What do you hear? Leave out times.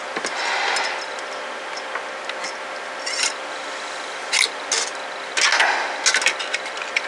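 0.8 mm copper wire being bent with small pliers and fingers against a sheet of paper.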